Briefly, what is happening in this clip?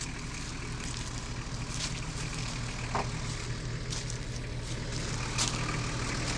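A diesel 4WD engine running steadily at low revs, growing slowly louder, with a few brief knocks and clatters over it.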